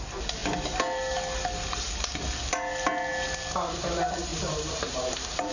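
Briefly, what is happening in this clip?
Chopped onion, garlic, tomato and pechay sizzling in hot oil in a stainless steel pan, with a steady hiss, while a spoon stirs them, scraping and clicking against the pan.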